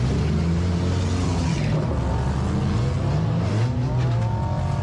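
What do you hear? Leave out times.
Compact demolition derby car engines revving up and down over and over as the cars push and ram, with a few sharp bangs of cars colliding.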